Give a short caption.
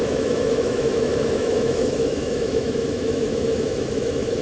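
Steady low drone of a U-2 in flight, heard inside the cockpit.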